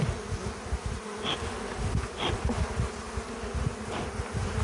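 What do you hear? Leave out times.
Honeybees buzzing around an opened hive: a steady hum, with a few light knocks and clicks scattered through it.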